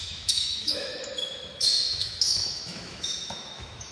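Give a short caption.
Basketball being played on a hardwood gym floor: a quick run of sharp, high sneaker squeaks as players cut and stop, over the thud of the ball bouncing.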